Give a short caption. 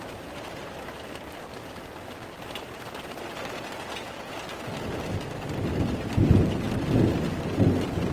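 Steady rain hissing down, with thunder.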